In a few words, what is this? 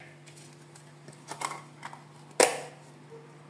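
spoon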